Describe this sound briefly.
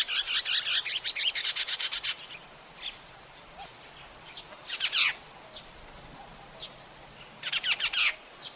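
Daurian starling calling: a string of short, sharp chirps and notes.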